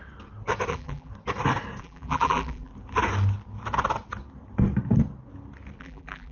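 Close-miked breathy mouth sounds and breaths, coming as short puffs about once a second. About four and a half seconds in, two sharp knocks a split second apart are the loudest sounds, followed by faint small ticks.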